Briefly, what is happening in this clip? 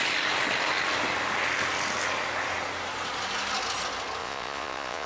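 EMD F9A diesel locomotive BN-1 approaching with its passenger train.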